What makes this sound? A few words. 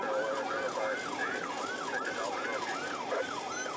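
police siren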